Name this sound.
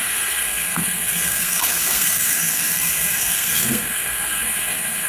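water pouring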